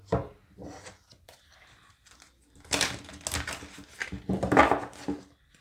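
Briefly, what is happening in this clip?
A deck of tarot cards being shuffled by hand: repeated bursts of rustling, flapping card noise with short pauses between.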